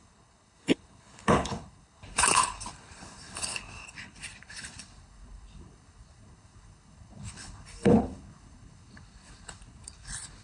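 Wooden and brass parts of an antique hand-crank massager being handled and set down on a workbench: three sharp knocks, about one, two and seven and a half seconds in, with light clicks and rustling between.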